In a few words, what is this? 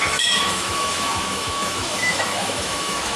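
gym equipment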